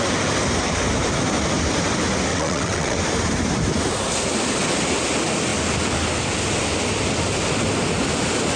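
Ocean surf breaking and washing up onto a sandy beach in a steady rush, with wind buffeting the microphone.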